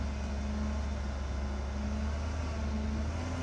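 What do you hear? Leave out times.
Diesel engine of a JCB 380 tracked excavator running steadily as it digs and loads, its low drone rising and easing a little as the work goes on, with a few sharp knocks scattered through.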